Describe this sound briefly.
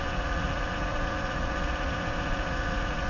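Room tone: a steady low hum with several faint, unchanging tones over it.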